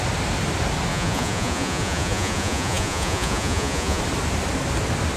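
Steady, even background noise: a hiss with a low rumble underneath, no clear events.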